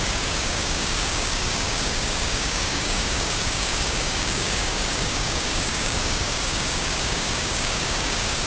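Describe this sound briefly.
Steady white noise: an even, unchanging hiss, strongest in the treble.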